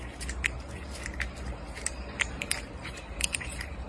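A grey tabby cat gnawing and licking at a person's wrist: irregular small wet clicks and smacks of its teeth and tongue.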